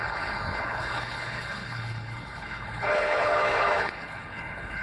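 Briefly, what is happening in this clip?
Ferromex freight locomotive's multi-chime air horn blowing a series of blasts for the grade crossing as it approaches.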